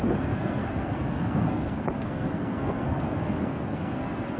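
Active lava lake boiling violently: a loud, steady low rumble broken by several sharp cracks and pops as gas bursts through the surface and throws up lava fountains and spatter.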